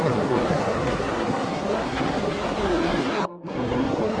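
Mountain river water rushing steadily over a riffle, cutting out for an instant about three and a half seconds in.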